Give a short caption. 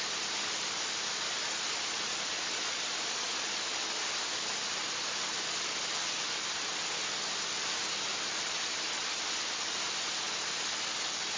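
Radial engine of a Spirit of St. Louis replica monoplane running steadily on the ground, propeller turning, a loud even drone with a rushing propeller wash.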